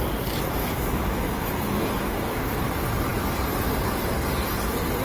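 Steady city street traffic noise: an even low rumble with no distinct events standing out.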